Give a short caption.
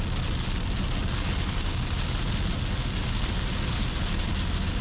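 Car driving on a highway in rain: a steady low rumble of road and tyre noise under a hiss of rain and wet-road spray.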